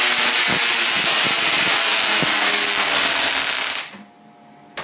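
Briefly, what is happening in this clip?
Tesla coil discharging.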